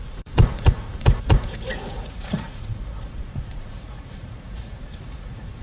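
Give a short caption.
A brief scuffle of a cat swiping at a dog, with the dog scrambling away on concrete steps.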